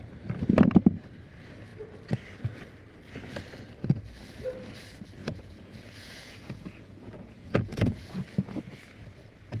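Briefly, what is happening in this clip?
Hands handling the plastic cabin air filter housing under the glovebox: irregular plastic clicks and knocks with rustling as the filter is worked out.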